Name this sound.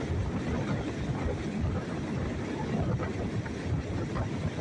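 diesel locomotive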